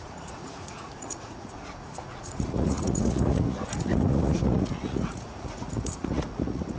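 Several dogs play-wrestling, with scuffling and dog noises that swell loudest for about two seconds in the middle, amid scattered light clicks.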